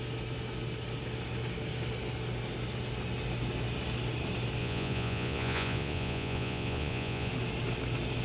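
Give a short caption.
Automated induction ramen cooker heating a paper bowl of instant ramen: a steady low electrical hum with the broth boiling. A few sharp clicks.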